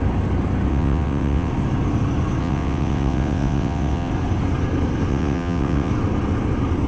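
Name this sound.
bus engine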